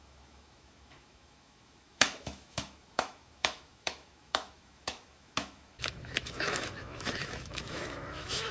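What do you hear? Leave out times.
A run of sharp smacks as a cat bats its paws against a person's hand: three close together.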